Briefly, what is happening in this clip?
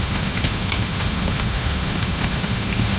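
Steady rain falling on the pond and surrounding vegetation, an even hiss with a few scattered sharp ticks of drops striking close by.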